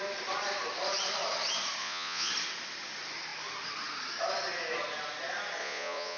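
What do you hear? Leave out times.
Indistinct voices talking throughout, over a steady high hiss.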